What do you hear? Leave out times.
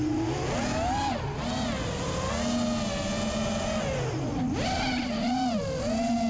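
Motors and propellers of a radio-controlled aircraft, heard from its onboard camera: a loud, continuous whine whose pitch keeps rising and dipping as the throttle changes.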